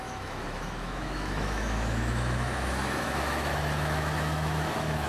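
A city bus close by, its engine rumbling louder toward the middle and falling away near the end, with a thin high whine climbing steadily in pitch.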